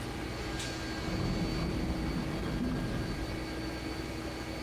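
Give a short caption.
Fadal VMC4020HT vertical machining center running: a steady mechanical whirring hum with a few constant tones held under it.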